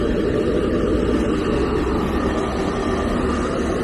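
Nova handheld hair dryer running steadily, blowing onto a wet dog's coat.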